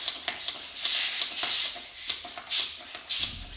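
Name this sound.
balloon pump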